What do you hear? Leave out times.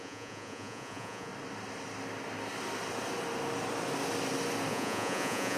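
Mercedes-Benz 409D diesel van towing a trailer driving past.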